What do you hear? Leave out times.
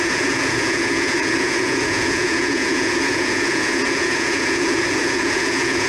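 Aircraft engines in flight: a steady drone with several held tones, heard from aboard an aircraft flying alongside.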